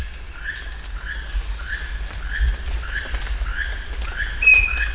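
Rainforest ambience: a short chirping call repeated about twice a second, a steady high insect drone, and a drawn-out whistled bird note near the end, over a low rumble on the microphone.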